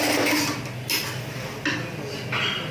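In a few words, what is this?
sewing machine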